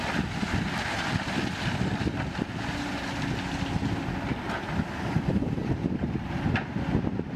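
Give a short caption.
Kobelco SK200 hydraulic excavators' diesel engines running steadily as they dig and load sand.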